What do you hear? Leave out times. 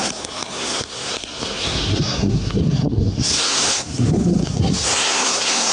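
Several NICO Rallye Ring rockets launching one after another, each with a rushing hiss.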